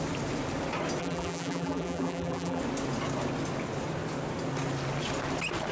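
Salted napa cabbage being mixed with red pepper seasoning and chives by rubber-gloved hands in a large stainless steel bowl: wet squelching and rustling, with a few sharper clicks, the loudest near the end.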